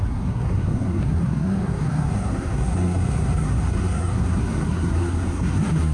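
Modified VW Mk6 2.0 TDI four-cylinder diesel, with its DPF and EGR deleted and a Rawtek exhaust, running with a steady low exhaust note. It swells briefly louder near the end.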